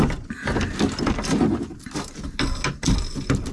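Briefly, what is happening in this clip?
Irregular clicks, dull knocks and rubbing as a plastic ring nut is turned off the back of an RV shower faucet by hand, the hand and fitting bumping against the wooden wall panel.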